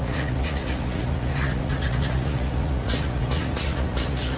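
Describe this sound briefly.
Felt-tip marker scribbling back and forth on paper in quick repeated strokes, colouring in a large area.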